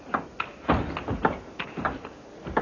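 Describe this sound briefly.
Table tennis rally: quick, irregular clicks of the ball striking paddles and table. Bursts of crowd noise come between points.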